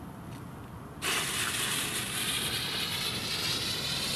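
A firework stick rocket's fuse catches about a second in and then hisses steadily as it burns, throwing sparks.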